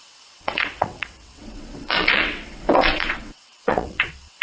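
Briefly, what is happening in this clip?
Pool cue and billiard balls: a string of sharp knocks and clacks as the balls are struck and hit the cushions, each other and the pocket, about ten strikes in all.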